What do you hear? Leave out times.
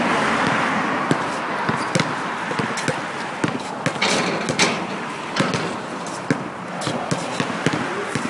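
A basketball dribbled on a hard outdoor court: a run of sharp bounces at an uneven pace.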